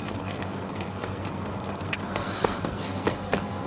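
Hands pressing and patting down a crumbly almond macaroon biscuit layer in a metal cake ring, giving faint soft rustles and a few light taps, over a steady low hum.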